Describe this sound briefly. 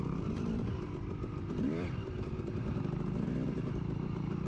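Yamaha WR450F dirt bike's single-cylinder four-stroke engine running on a trail ride, its pitch rising and falling again and again as the throttle is opened and shut.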